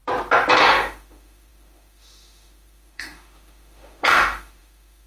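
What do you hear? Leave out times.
Metal hand tools, bonsai pliers and cutters, handled against the pot and the wooden table.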